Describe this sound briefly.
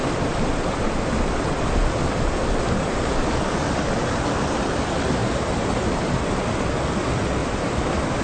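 A small creek's cascade pouring and splashing into a pool: a steady, full rush of water.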